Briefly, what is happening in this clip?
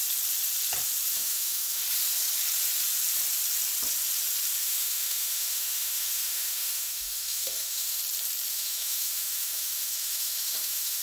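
Steady hiss of food frying in butter in a cast-iron skillet, first tomato halves and sliced mushrooms, with a few light clicks scattered through.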